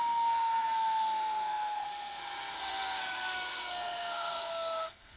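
DIY gas turbine engine running with a whine over a loud rushing hiss, the whine falling steadily in pitch as the turbine slows. The sound cuts off abruptly a little over four and a half seconds in, leaving a few faint clicks.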